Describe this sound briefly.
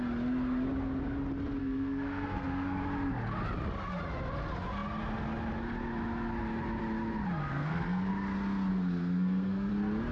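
Ford Falcon drift car in a slide, its engine held at high, steady revs with tyres squealing.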